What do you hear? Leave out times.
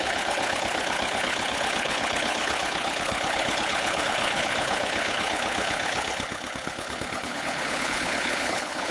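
Steyr 180 tractor's two-cylinder diesel engine running steadily with an even firing beat.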